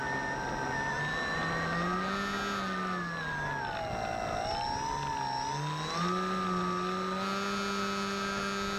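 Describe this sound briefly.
Bixler RC plane's electric motor and propeller whining.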